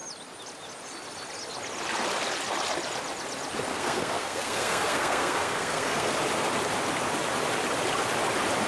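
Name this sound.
river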